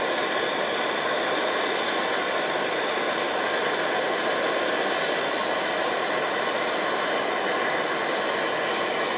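MSR Dragonfly white-gas stove burning at full output with a steady, even rushing noise, heating a lidded pot of water toward the boil.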